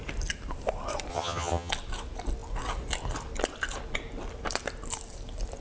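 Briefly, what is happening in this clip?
Continuous crunching and chewing of dry, sesame-crusted brown biscuits, mixed with crackling as pieces are broken apart by hand.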